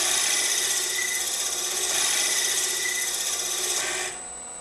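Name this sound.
lathe scraper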